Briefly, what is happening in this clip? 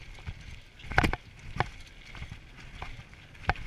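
Mountain bike ridden fast down a rough dirt trail: a constant clatter of knocks and rattles as the bike goes over bumps and roots, with tyres running on dirt.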